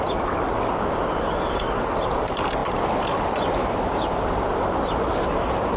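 Steady rush of flowing river water, with scattered small splashes and clicks, a short cluster of them about two and a half seconds in.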